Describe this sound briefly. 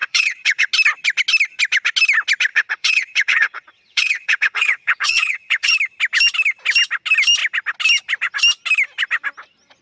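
Female grey francolin calling.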